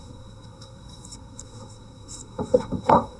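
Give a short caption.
A small grooved wooden block handled over a wooden workbench: faint rubbing and light clicks.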